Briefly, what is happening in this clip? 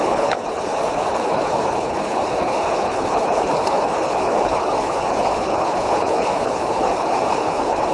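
A steady, even rushing noise that does not change.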